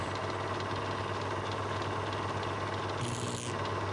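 Steady low background hum of the recording room with faint hiss, and one brief noise about three seconds in.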